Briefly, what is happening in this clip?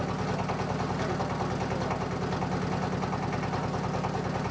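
Motor of a wooden river boat running steadily with a fast, even chugging; its tone changes abruptly a few times.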